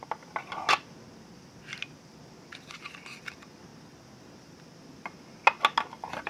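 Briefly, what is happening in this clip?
Scattered light clicks and taps of small plastic toy kitchen pieces being handled, including a toy fridge door being opened and shut, over a faint steady hiss.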